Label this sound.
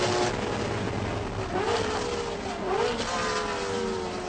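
race car engine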